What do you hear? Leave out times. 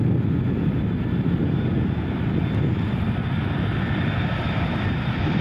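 Airbus A321 jet engines at takeoff thrust: a steady low rumble during the takeoff roll.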